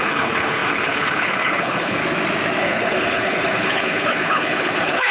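Large Ford pickup truck's engine running as it hauls a boat trailer up the launch ramp; near the end the truck's horn sounds once, loud, for a little under a second.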